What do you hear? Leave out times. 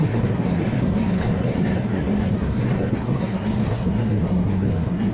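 Train running on the rails, a steady loud rumble heard from aboard the moving train.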